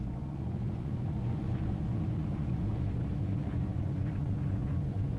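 Boat engine running steadily: a low, even drone of several tones that grows slightly louder.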